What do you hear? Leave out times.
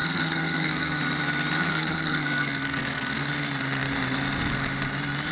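Quadcopter's brushless motors and propellers buzzing steadily in flight, picked up close by the camera mounted on the craft.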